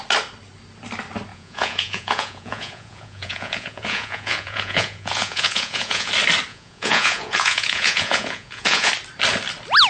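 Makeup products being handled and put away: plastic cases and tubes clicking and clattering, packaging rustling, in a quick irregular run of small knocks. About nine and a half seconds in there is one short squeak that rises and falls.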